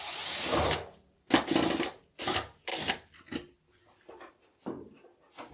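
Cordless drill spinning for about a second as it backs out a screw, then the sheet-metal lint duct cover scraping and knocking in a series of short clunks as it is worked loose and pulled down off the dryer.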